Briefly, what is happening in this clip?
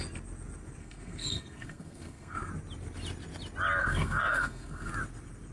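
A crow cawing: a quick run of three harsh caws.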